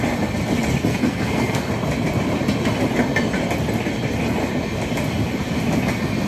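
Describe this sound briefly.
Indian Railways express train passing through a station.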